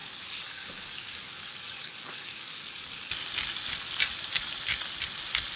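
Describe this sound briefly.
Steak sizzling as it sears in a cast iron skillet with onions and mushrooms, with a spatula scraping and clicking against the pan.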